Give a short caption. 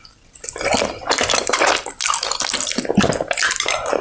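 A person biting into a crisp deep-fried cheburek and chewing it, with quiet, irregular crunching of the fried pastry.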